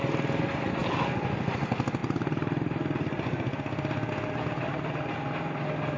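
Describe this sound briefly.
Street traffic: a motor vehicle engine running close by.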